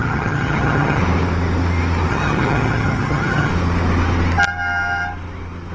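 Miniature ride-on park train's horn giving one short toot about four seconds in, as the train comes out of the tunnel, over a steady low hum.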